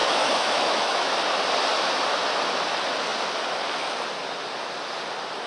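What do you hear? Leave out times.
Sea surf breaking and washing over a shore of dark boulders, rising and falling in swells.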